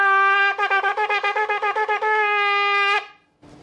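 A polished Sephardic ram's-horn shofar being blown loudly. It gives a held note, then a fast run of short staccato blasts, then a held note again, which stops sharply about three seconds in.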